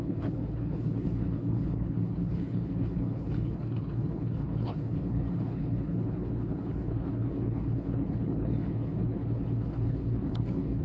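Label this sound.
engine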